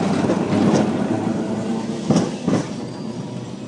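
Street tram passing on its rails, running noise that fades away toward the end, with two sharp clacks of the wheels over the track a little past the middle.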